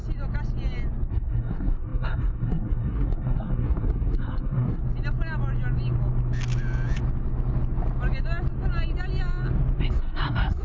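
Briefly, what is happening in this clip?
Steady low engine and road drone inside a small car's cabin at motorway speed, with two women's voices over it throughout.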